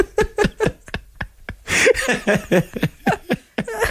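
People chuckling and laughing, with a brief lull about a second in before the laughter picks up again.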